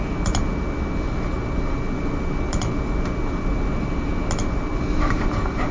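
Computer mouse clicks over a quiet room hum. Three sharp clicks come about two seconds apart, then two fainter ones near the end.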